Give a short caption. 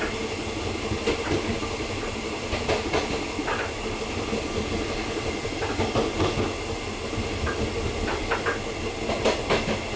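Taiwan Railways EMU100 electric multiple unit running, heard from inside the car's end vestibule: a steady low rumble from the running gear with wheels clicking over rail joints and the car body rattling.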